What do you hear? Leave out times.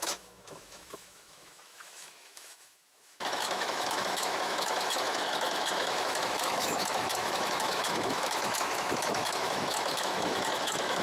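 A vehicle engine hums steadily inside the cab, with a couple of sharp clicks.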